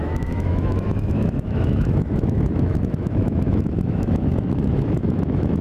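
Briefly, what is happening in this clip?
Yamaha FJR1300 motorcycle's inline-four accelerating.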